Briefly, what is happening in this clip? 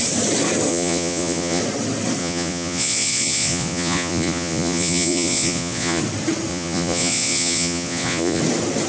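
An automatic fruit and vegetable counting and net-bagging machine running, with a steady mechanical rumble.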